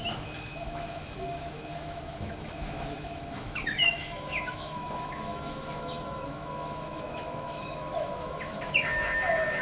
Soundscapes > Indoors
Birds and Human Voices - Biennale Exhibition Venice 2025
A mix of birds singing and experimental sounds which are drone-like, metallic and low frequency Sound recorded while visiting Biennale Exhibition in Venice in 2025 Audio Recorder: Zoom H1essential